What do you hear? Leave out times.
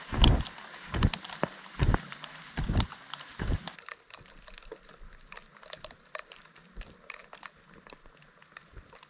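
Snowshoe footsteps crunching in deep snow.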